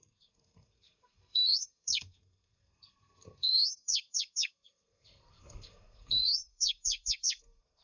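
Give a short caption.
Female oriental magpie-robin calling over and over.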